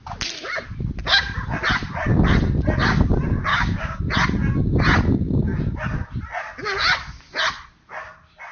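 Belgian Malinois barking repeatedly at the helper in a bite suit, about two barks a second, with the barks thinning out near the end: guard barking in protection training.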